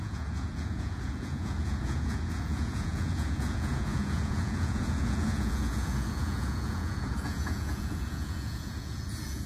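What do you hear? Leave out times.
Freight train flatcars loaded with steel pipe rolling past close by.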